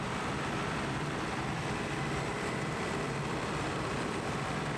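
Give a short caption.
Ford tractor's diesel engine running steadily under load, driving a trailed forage harvester that chops grass and blows it up the spout into a silage trailer; a constant drone of engine and machinery, with a faint high whine.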